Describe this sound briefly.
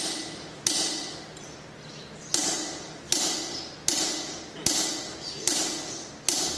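Hand hammer striking a handled fuller held on a horseshoe on the anvil, driving the nail crease into the shoe.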